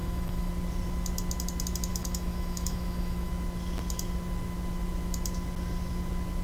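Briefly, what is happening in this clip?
Computer mouse clicks and keyboard key presses.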